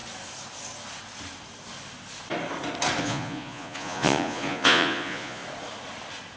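A string mop swishing over a wet floor, then set into a mop bucket's wringer with a series of clunks and knocks, the loudest about four and a half seconds in.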